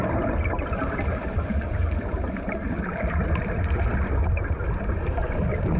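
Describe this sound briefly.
Scuba regulator breathing heard underwater through a camera housing.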